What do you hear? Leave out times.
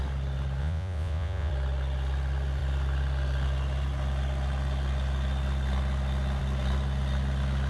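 Komatsu D20A small crawler bulldozer's diesel engine running at a steady pace while its blade pushes soil.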